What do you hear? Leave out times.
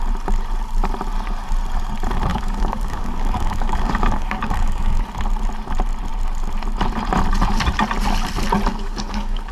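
Steady rushing wind noise on the microphone, with scattered crunches of movement over dry leaves and gravel on a forest trail.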